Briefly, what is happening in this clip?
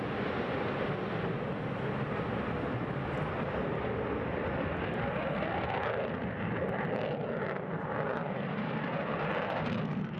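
An F-111's twin TF30 turbofan jet engines flying past: a high turbine whine that glides down, up and down again in pitch.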